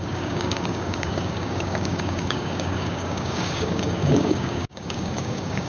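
Outdoor ambience in a snowy winter wood: a steady hiss dotted with many small crackles and ticks. It drops out for an instant about four and a half seconds in.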